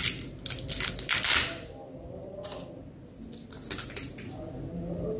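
Plastic packaging crinkling and crackling as a small pot is unwrapped and opened by hand. The crackles come thick for the first two seconds, loudest about one and a half seconds in, with a few quieter ones around four seconds in.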